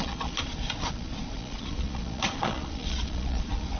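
A few short, light clicks and knocks of hard plastic parts being handled and pushed into place under a car, the loudest a pair about two and a half seconds in.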